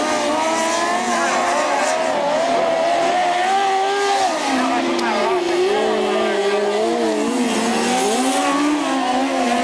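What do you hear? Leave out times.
Several open-wheel dirt-track race car engines running together, their pitches rising and falling as the cars go into and out of the turns.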